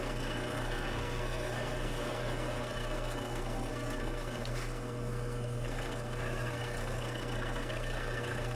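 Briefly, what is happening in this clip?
Milling machine running a 5/8-inch end mill across the face of a cast-iron radiator bottom tank: a steady motor hum with a constant tone over the rapid rattling chatter of the cutter. The cutter is working into a hard spot in the casting.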